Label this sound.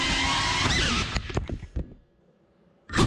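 drone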